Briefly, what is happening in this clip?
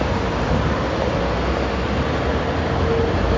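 Steady street traffic noise with a low rumble.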